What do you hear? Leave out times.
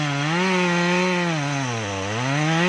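Two-stroke chainsaw cutting into a mahogany trunk at full throttle.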